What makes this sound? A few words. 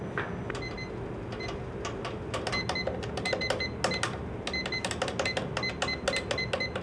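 treadmill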